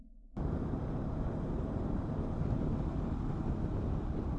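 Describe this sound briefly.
Riding noise from a moving maxi scooter: a steady rush of wind and road noise on the microphone.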